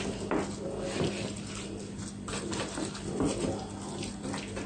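Hands patting and rubbing seasoning into raw steak slices on a metal tray: quiet soft handling sounds with a few light taps.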